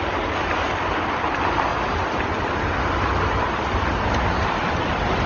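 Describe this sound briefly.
Steady city street noise, mainly road traffic, with no single event standing out.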